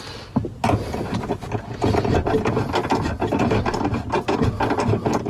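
Small irregular ticks and rustles of a bolt being turned by hand into a threaded hole in a metal console safe, with one sharp click about half a second in.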